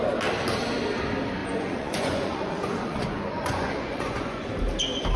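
Badminton rally: sharp clicks of rackets striking the shuttlecock, roughly one every second or so, with a brief squeak near the end.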